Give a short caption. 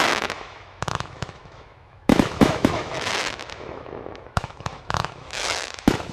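Class C consumer fireworks display.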